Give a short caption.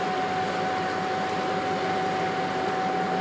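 Waterjet-propelled patrol boat manoeuvring alongside a quay: a steady rush of churning jet wash and engine noise, with a steady high whine held over it.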